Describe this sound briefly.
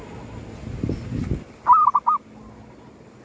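Zebra dove (perkutut) cooing.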